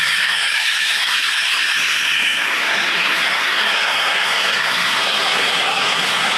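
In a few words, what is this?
truck engine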